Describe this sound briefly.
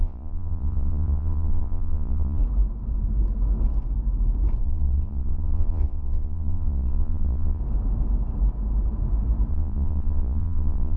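A car driving along a road, heard from inside the cabin: a steady low rumble of engine and tyres, with a faint steady high whine.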